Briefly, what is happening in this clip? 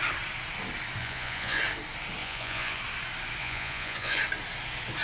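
Pork pieces sizzling in a sauce being cooked down in a coated frying pan.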